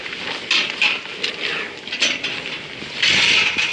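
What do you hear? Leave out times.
Metal farm gate clinking and rattling as it is handled and passed through, in a string of short sharp clinks.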